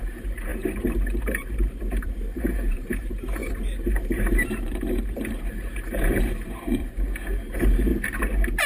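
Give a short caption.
Wind buffeting the camera microphone with a heavy rumble, over choppy water sloshing and slapping against a boat's hull in uneven surges.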